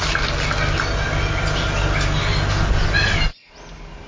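Birds chirping over a steady low hum, cut off abruptly about three and a half seconds in, then fading back in.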